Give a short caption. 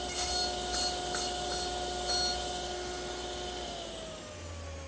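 Table saw running with a steady hum while its blade cuts away wood in several quick passes to form a small tongue on a short strip.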